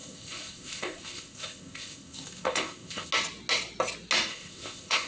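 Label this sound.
stirring pot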